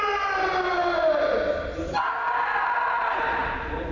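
Kendo practitioners giving long, drawn-out kiai shouts, each held for one to two seconds with the pitch sliding slowly down. A fresh shout starts about two seconds in.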